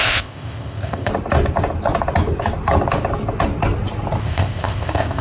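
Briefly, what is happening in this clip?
Bean sprouts sizzling in a frying pan as they are stir-fried, with a wooden spatula scraping and clicking against the pan.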